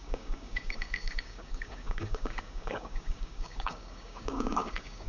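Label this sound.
drinking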